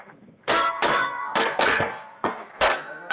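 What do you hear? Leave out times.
Semi-automatic pistol firing string after string of quick shots, with steel plate targets ringing after the hits.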